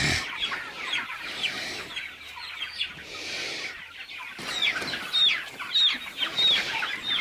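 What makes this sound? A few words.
chick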